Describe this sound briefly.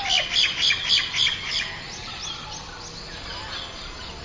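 Birds chirping.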